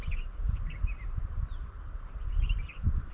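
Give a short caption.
Wild birds chirping and calling on and off over wind buffeting the microphone in gusts.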